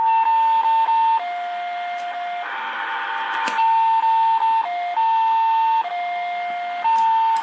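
Ham radio receiver putting out interference from a plugged-in Samsung phone charger: a steady whistling tone over hiss that steps back and forth between a higher and a lower pitch every second or so, like a CW (Morse) signal. It is the charger's electrical noise being picked up, not a real transmission.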